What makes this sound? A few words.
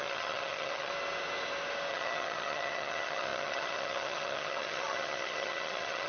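vehicle engine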